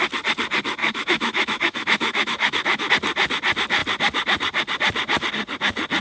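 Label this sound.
hand saw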